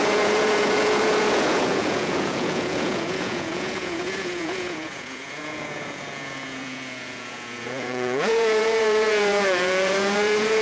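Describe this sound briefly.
Honda RS125 two-stroke single-cylinder race engine heard from on board at racing speed.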